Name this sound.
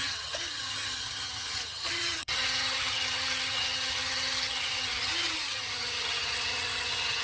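drill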